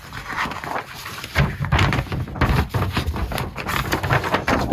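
A large folded paper poster being unfolded by hand: irregular rustling and crinkling of the glossy sheet, with soft taps as it is flattened on the table.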